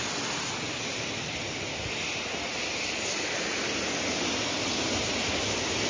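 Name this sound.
waterfall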